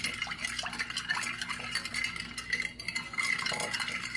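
Metal spoon stirring sugar and salt into water in a ceramic baking dish: water swishing, with many small scrapes and clinks of the spoon against the dish.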